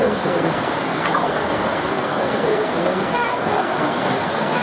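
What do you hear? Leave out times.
Steady rushing of a waterfall cascading down over rocks, with faint chatter from other people mixed in.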